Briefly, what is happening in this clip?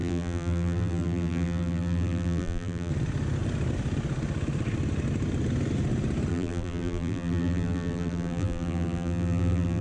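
Dirt bike engine running steadily at low revs as the bike picks its way along a rocky, rooty singletrack, with a few sharp knocks along the way.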